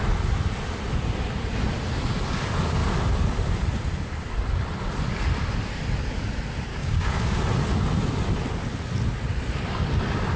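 Wind buffeting the microphone with a steady low rumble, over the even wash of surf on a sandy beach.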